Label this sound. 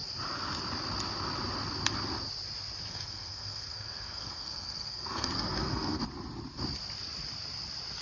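blowing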